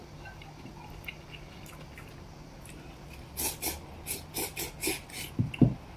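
A man slurping oil-splashed noodles: a quick run of short sucking slurps about three and a half seconds in, with chewing around them. A single sharp thump just after the slurps is the loudest sound.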